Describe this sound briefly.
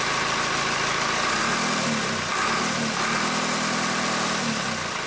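Nuffield 10/60 tractor engine running with its rocker cover off, warming up from cold.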